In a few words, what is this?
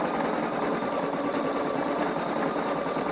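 embroidery machine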